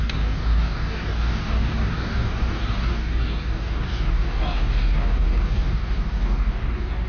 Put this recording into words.
Old man playing chess and Dialogue among the elderly, Traffic Sound, Binaural recordings, Zoom H4n+ Soundman OKM II